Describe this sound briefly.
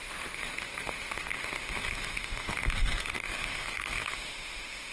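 Waterfall cascading over rock close to a waterproof camera, a steady rushing hiss.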